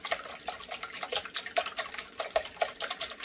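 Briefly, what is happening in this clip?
Wire whisk beating raw eggs in a mixing bowl.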